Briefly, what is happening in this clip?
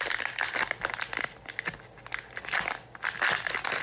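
A trading card pack wrapper being torn open and crinkled in the hands.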